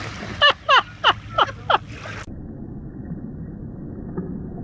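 A person laughing in five short, high bursts, each about a third of a second apart. It is followed by a faint, steady outdoor background.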